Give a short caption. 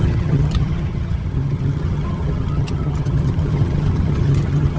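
2006 VW Beetle turbodiesel driving along a gravel desert road: steady engine and tyre rumble.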